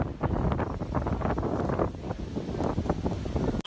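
Wind buffeting the microphone in loud, gusty rumbles, cutting off suddenly near the end.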